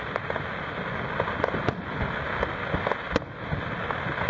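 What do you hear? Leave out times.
Aerial fireworks shells bursting in a continuous barrage of booms and crackle, with frequent sharp bangs standing out.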